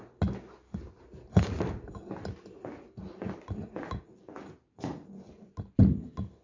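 Handling noise from the camera being carried: a quick series of knocks and rubs, with two louder thumps, one about one and a half seconds in and one near the end.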